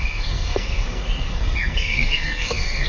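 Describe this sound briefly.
Dawn chorus: many songbirds singing at once in overlapping phrases, with a lower wavering call beneath them, over a steady low background rumble.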